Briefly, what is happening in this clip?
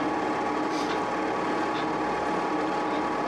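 8mm film projector running: a steady mechanical whirr of its motor and film transport, with a few faint clicks.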